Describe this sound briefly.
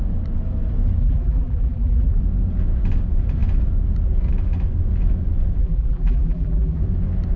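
ADL Enviro400 double-decker bus under way: a steady low engine and road drone whose note shifts now and then.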